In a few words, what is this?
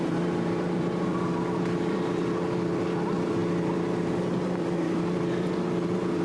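outboard motor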